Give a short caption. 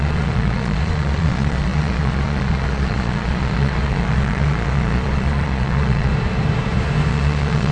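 New Holland combine harvester cutting and threshing wheat: a steady low drone from its engine and threshing machinery.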